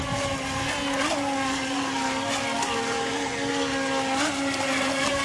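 Brushless electric motors of FT009 RC racing speedboats whining steadily at speed. The pitch dips briefly now and then as the boats turn, and a second, higher whine joins a little over halfway through.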